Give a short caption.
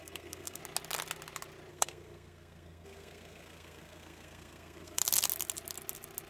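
Car engine idling as its tyre rolls slowly over objects on pavement, with clusters of sharp crunching and cracking as they break under the wheel.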